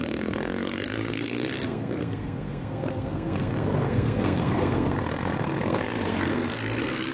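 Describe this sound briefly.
Several motocross bikes racing past, their engines revving hard with the pitch rising and falling through throttle and gear changes.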